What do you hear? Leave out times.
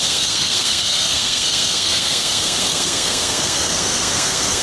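Partly frozen waterfall rushing steadily, an even hiss of falling water.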